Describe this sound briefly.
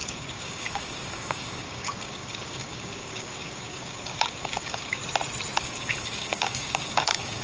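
Hooked striped bass splashing at the water's surface: faint scattered drips and small splashes.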